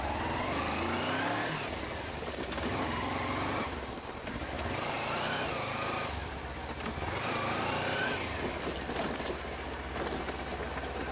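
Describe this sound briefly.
Kawasaki Ninja 250's parallel-twin engine heard from on the bike, revving up through the gears in a series of rising pulls, each broken by a shift, as it accelerates away.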